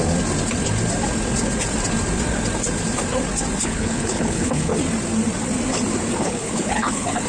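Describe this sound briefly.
Wooden boards and nails are handled on a workbench, with scattered light clicks and taps.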